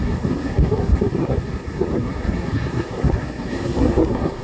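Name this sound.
train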